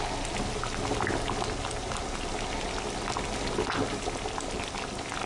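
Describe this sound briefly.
Pot of red beans simmering, the thick liquid bubbling and popping irregularly while a spoon stirs through it.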